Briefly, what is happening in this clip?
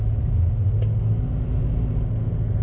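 Heavy logging machine's diesel engine running steadily with a deep, even sound.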